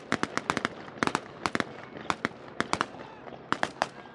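Several Type 89 5.56 mm rifles firing blank rounds in irregular, overlapping shots, about four or five sharp cracks a second, some in quick pairs.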